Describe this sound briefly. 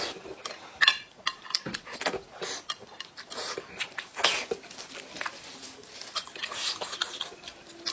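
Loud, wet slurping of noodles and open-mouthed chewing and smacking, coming in irregular bursts, with faint clicks of chopsticks on a plate between them.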